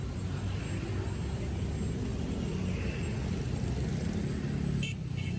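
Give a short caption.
A motor vehicle on the move in traffic: steady engine and road rumble.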